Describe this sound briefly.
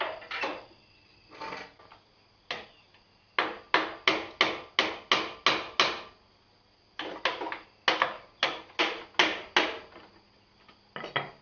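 Metal hand tools knocking and clinking against a Honda Dream 110cc engine.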